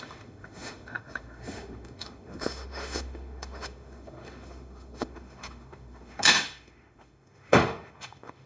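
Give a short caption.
Close-up eating of stir-fried instant noodles: chewing, with a spoon and chopsticks clicking and scraping against the plate.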